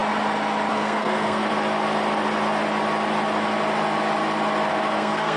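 A 10-watt 12-volt DC fan in a homemade 11-gallon wastebasket ice air cooler running with a steady hum, blowing air out through the cooler's vent pipes.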